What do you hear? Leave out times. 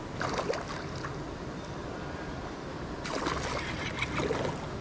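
Steady wind noise on the microphone.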